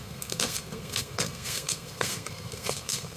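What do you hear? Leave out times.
Raw onion being broken apart by hand, its layers snapping off with crisp irregular cracks and crackles, a few pieces at a time.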